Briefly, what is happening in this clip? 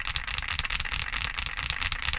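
Typing on a Zoom65v2 65% mechanical keyboard fitted with KFA N2O switches and MT3 Cyber keycaps: rapid keystrokes in four bursts.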